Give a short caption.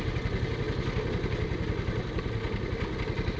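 Rental kart's single-cylinder engine running at low revs as the kart rolls slowly: a steady, fast low chugging.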